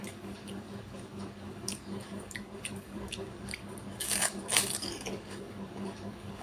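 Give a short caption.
Close-miked eating of pani puri: crisp puri shells cracking and crunching, with wet chewing clicks between.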